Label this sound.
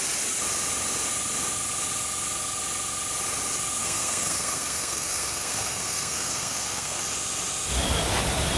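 drill, spray paint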